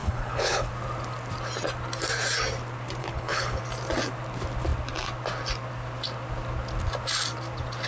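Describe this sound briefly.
Close-up eating sounds of marinated seafood: wet chewing, sucking and lip smacks, with light clicks of chopsticks against the dishes. The sounds come in scattered short bursts.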